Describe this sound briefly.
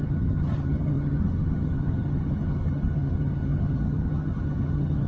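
Jet airliner's turbofan engines at takeoff power heard from inside the cabin over the wing: a loud, steady rumble through the takeoff roll and lift-off.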